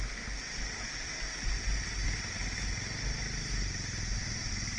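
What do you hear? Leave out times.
Motor scooter engine running while riding over a rough plank bridge and a rutted dirt track, with wind rumbling on the microphone and uneven knocks from the bumps.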